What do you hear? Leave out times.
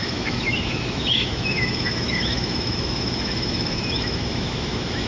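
Bush soundscape: many short bird chirps and whistles over a steady high insect buzz.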